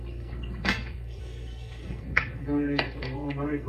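Steady low road rumble inside a moving car, with two sharp knocks in the first half. A voice with held, stepping pitches comes in near the end.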